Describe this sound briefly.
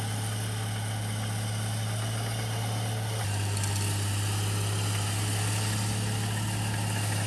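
Diesel engine of a heavy earthmoving machine running steadily, its low note shifting a few times as the load changes.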